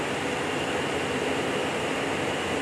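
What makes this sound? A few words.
machinery hum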